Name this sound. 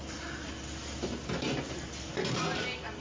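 food pans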